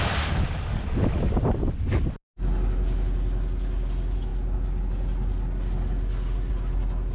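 Wind buffeting the microphone over rushing, splashing water. After a sudden brief dropout comes a steady low hum with a faint steady tone above it, like a machine running on board a boat.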